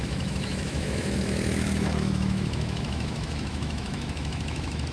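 Steady low engine drone, with a second engine growing louder and sweeping past about two seconds in, then fading.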